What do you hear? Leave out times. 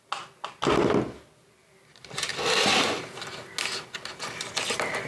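Handling noise from a plastic bottle speaker enclosure being turned and gripped in the hands: irregular crackly rustles and sharp clicks and knocks, with short pauses between them.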